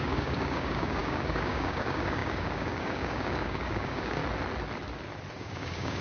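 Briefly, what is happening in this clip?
Heavy rain falling steadily on wet streets and pavement, a continuous hiss of raindrops.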